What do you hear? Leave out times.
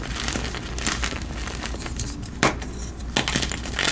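Blocks of dyed gym chalk being crushed, giving irregular crunches and crackles with soft crumbling between them.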